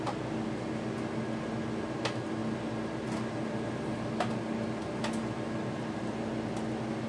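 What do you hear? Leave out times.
A steady machine hum with a low drone, over which come scattered small clicks and taps as wire connectors are handled and pushed onto the refrigerator compressor's terminals.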